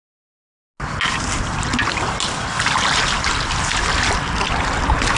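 Silent for about the first second, then water splashing as a hooked carp is played close in toward the landing net. Low wind rumble on the microphone runs underneath, with scattered sharp splashes or clicks, the loudest about a second in.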